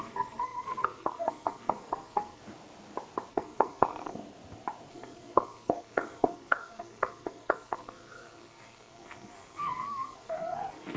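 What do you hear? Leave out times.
Border collie puppies about a month old whimpering and yipping.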